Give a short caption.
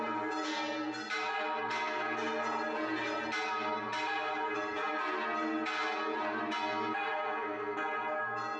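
Church tower bells swinging full circle in a Spanish-style volteo, their clappers striking repeatedly with long ringing decay.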